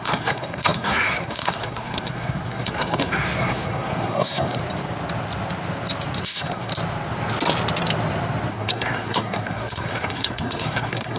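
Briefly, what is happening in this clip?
Socket ratchet clicking as the thermostat housing bolts are run down.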